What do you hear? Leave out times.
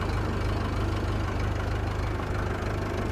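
Massey Ferguson 261 tractor's diesel engine running steadily under way.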